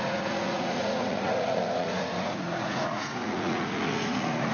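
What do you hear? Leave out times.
Several stock and modified race cars running hard on a dirt track, their engines overlapping and rising and falling in pitch as they pass.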